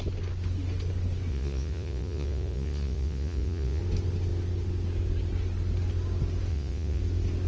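A steady low mechanical hum, even and unchanging, with a few faint scattered clicks over it.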